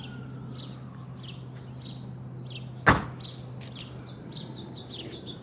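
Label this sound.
footsteps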